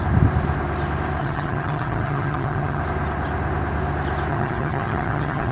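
Strong wind blowing on the microphone and through the trees: a steady rushing rumble, with a low gust about half a second in.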